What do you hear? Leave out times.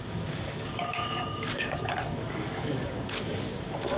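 Tableware clinking.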